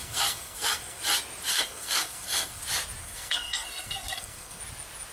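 Metal end cap twisted by hand on the end of a galvanized steel pipe, grating in about seven short, even strokes. It is followed by a single metallic clink with a brief ring.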